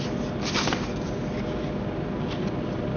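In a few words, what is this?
paper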